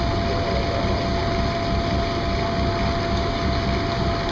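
Electric blower fan of an inflatable finish-line arch running steadily: a low rumble with a faint constant whine.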